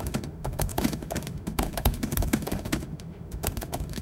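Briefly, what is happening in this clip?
Typing on a computer keyboard: a quick, irregular run of soft key clicks as a sentence is entered.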